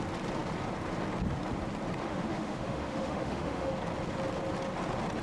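Steady heavy rain falling during a thunderstorm, an even rushing noise with no breaks. A faint steady tone sits under it in the second half.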